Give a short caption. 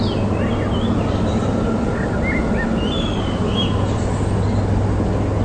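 Small birds chirping over a steady rushing background.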